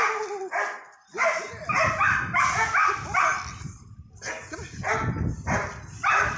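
Dog barking repeatedly in quick runs of several barks, with short pauses between the runs.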